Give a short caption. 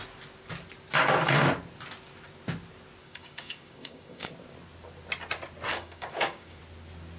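Metal clinks and clatters from hand work at a small metal lathe: cast wheels, calipers and tools being handled and set down on the steel cross-slide and chuck. They come in irregular bunches of sharp knocks.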